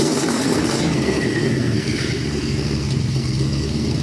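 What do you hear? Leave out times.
Freshly built 408 cubic-inch stroker V8 with a bed-mounted 88 mm turbocharger, in a Chevrolet Colorado, idling and being revved several times. The revs sweep up and fall back, and a high turbo whistle rises and falls away with them.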